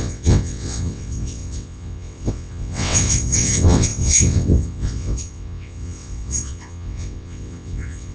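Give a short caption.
Small dog scuffling and pawing at a hard-boiled egg on a fabric-covered couch.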